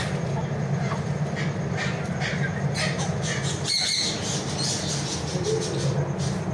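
Caged birds chirping and squawking over a steady low hum, with a louder burst of calls about halfway through.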